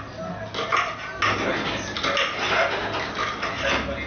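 Kitchen knife slicing tomatoes and green pepper on a ceramic plate, the blade knocking and clinking against the plate at irregular intervals, roughly once a second.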